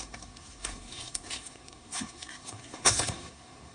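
Skifidol fluffy slime squeezed and kneaded in the hands, giving faint sticky crackles and small squelching clicks, with one louder squish about three seconds in.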